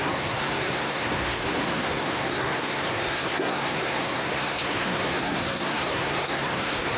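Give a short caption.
Steady rain falling on shrub leaves: an even hiss with many small, scattered drop ticks.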